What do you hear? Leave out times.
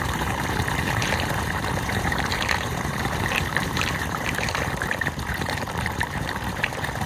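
Puddle water draining down a drain hole: a steady rush and gurgle of water swirling into the drain, with scattered small pops.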